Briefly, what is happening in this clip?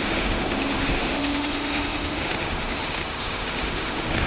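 Radio-controlled model Cessna 177 Cardinal flying overhead.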